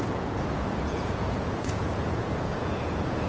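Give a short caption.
Strikes smacking into handheld focus mitts.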